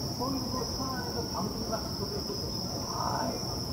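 Steady, high-pitched chorus of insects such as crickets, with faint voices in the background.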